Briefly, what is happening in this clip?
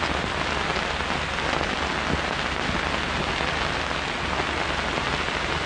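Steady hiss and crackle of an old film soundtrack, with a few scattered clicks and pops.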